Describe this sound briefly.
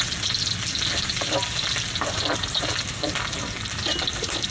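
Hot oil sizzling in a wok over a wood fire.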